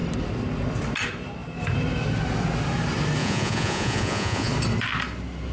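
Small glass spice bowls clinking against a glass mixing bowl as spices are tipped into yogurt: two sharp clinks about four seconds apart, with a fainter tap between them.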